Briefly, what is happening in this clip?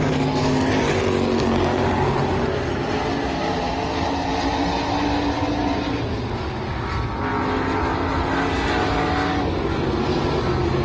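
USRA stock cars' V8 engines running laps on a dirt oval.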